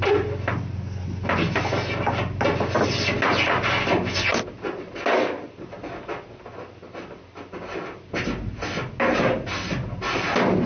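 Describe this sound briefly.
Cables being fed through drilled holes in a van's metal roof: irregular rubbing and scraping with scattered knocks and clicks as the wire is pushed through and handled.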